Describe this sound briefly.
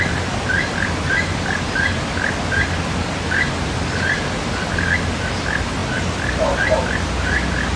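Outdoor ambience.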